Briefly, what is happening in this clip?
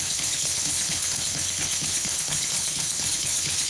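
Stuart S50 single-cylinder model mill engine running fast and steadily on compressed air, its exhaust beats too quick to count over a steady hiss of escaping air, with light mechanical clatter and a low steady hum underneath.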